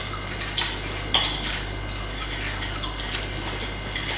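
Fingers tearing apart a crispy fried fish, giving a few faint, scattered crackles and clicks over a steady low hum.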